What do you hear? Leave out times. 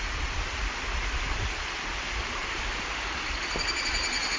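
Steady rush of flowing water.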